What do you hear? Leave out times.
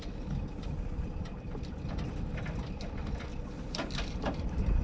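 Outboard motor running steadily, with a few light knocks and clicks from inside the aluminum boat.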